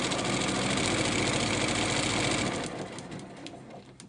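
Janome Memory Craft sewing machine stitching steadily and fast through fabric and foundation paper, stopping about three seconds in; a few faint clicks follow.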